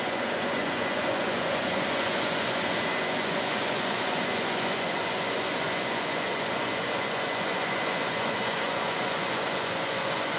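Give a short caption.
Case IH combine harvester running under load as it harvests corn, a dense steady mechanical noise of engine and threshing machinery with a steady high-pitched whine over it.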